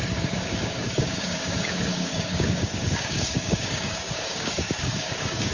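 Tap water running into a steel colander in a stainless-steel sink, with a low, uneven rumble and splashing as handfuls of mustard greens are rinsed in it.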